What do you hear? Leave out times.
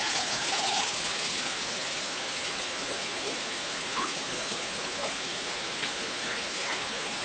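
Steady, loud rush of river water pouring over a concrete weir and churning in the white water below it.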